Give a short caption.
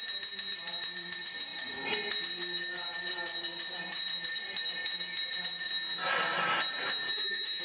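Temple bell ringing continuously, a shimmering metallic ring with rapid strikes.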